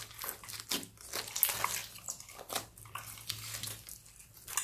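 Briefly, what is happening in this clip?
Hands squeezing, kneading and stretching a large mass of mixed slime studded with foam beads, giving a continuous stream of irregular wet pops, clicks and crackles.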